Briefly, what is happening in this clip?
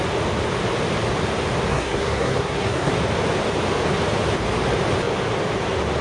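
Whitewater rapids of the Coquihalla River rushing through a narrow rock canyon: a loud, steady rush of water that holds even throughout.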